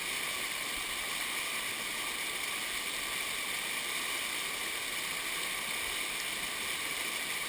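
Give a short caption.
Mountain stream rushing over rocks in a small whitewater cascade, a steady, unchanging rush of water close to the microphone.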